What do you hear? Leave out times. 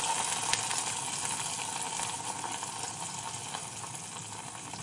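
Hot-oil tempering of dried red chillies and curry leaves crackling and popping.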